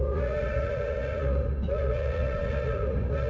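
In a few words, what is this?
steam whistle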